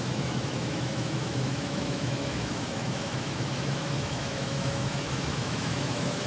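Model trains running on the layout's track: a steady rumble of wheels and electric motors, with a faint hum that wavers slightly in pitch.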